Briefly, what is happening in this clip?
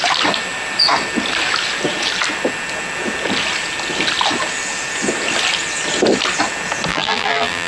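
Oars of a rowboat dipping and splashing in river water, with water trickling and dripping, as irregular small splashes over a faint steady hiss.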